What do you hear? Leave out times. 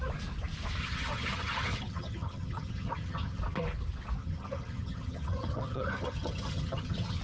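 Hens clucking and pecking at feed, with small ticks and rustling throughout.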